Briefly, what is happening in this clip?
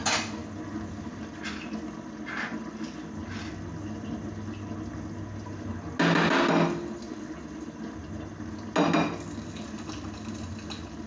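Aluminium cooking pot and its plate lid clanking: a handful of sharp metallic clangs that ring briefly.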